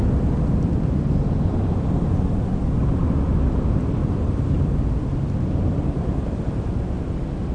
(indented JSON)
{
  "title": "Teufelsberg NSA Listening Post (ruin) - tower radome interior",
  "latitude": "52.50",
  "longitude": "13.24",
  "altitude": "114",
  "timezone": "GMT+1"
}